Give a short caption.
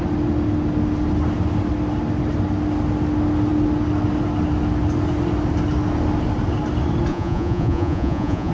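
Steady city background noise: a low rumble with a constant hum over it, with no single sound standing out.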